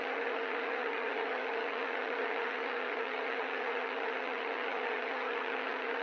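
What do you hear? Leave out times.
Steady hiss with a low, unchanging hum: the recording's background noise.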